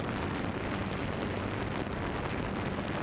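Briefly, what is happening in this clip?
Multirotor drone propellers whirring steadily with a low hum, mixed with rushing noise.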